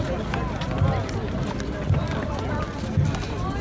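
Outdoor chatter from a walking crowd of marchers, with a short low thump about once a second.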